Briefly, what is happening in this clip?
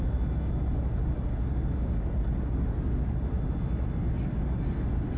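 Wind buffeting the microphone on a ferry's open deck: a loud, steady low rumble.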